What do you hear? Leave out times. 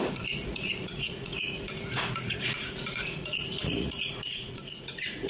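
A metal spoon clinking and scraping against a ceramic bowl and a glass serving bowl as yogurt dressing is scooped out and spread over a salad, in many short irregular clicks with a few louder knocks, over a faint steady hum.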